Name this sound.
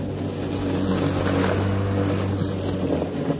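lawn mower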